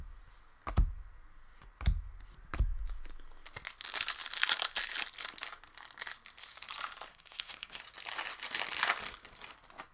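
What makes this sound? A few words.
card pack wrapper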